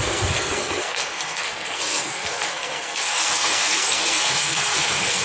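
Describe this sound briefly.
Batter-coated marinated prawns sizzling as they deep-fry in hot oil.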